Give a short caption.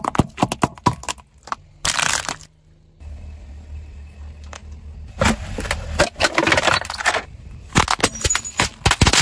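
A car tyre rolling over and crushing coloured pencils and other brittle objects, one after another.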